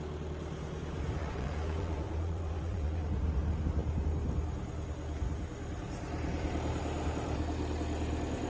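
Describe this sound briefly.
Tractor engine idling steadily with a deep, even hum.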